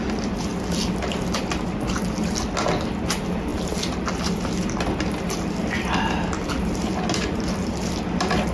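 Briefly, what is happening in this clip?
Wet eating sounds from a man eating saucy spicy Korean fire noodles by hand: scattered squelches, chewing and lip smacks, a few louder than the rest, over a steady low hum.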